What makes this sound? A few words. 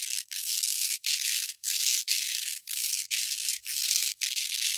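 velcro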